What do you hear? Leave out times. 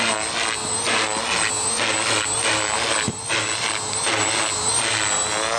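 Align T-Rex 450 Pro electric flybarless RC helicopter flying aerobatics: the whine of its motor and rotors rises and falls in pitch as it manoeuvres.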